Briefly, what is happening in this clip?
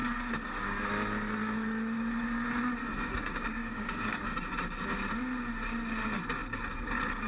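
Ford rally car's engine heard from inside the cockpit, running hard at high revs.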